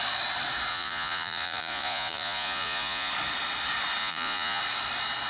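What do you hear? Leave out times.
Handheld heat gun blowing steadily, a constant rush of air with a high whine from its fan, held over alcohol ink on a stainless steel tumbler to set the ink.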